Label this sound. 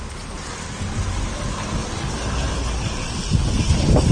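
car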